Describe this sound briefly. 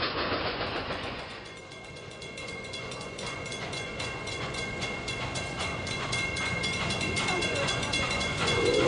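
Nickel Plate Road 765, a 2-8-4 Berkshire steam locomotive, blowing its chime whistle in two long blasts as it approaches a grade crossing: a chord of several tones sounding together.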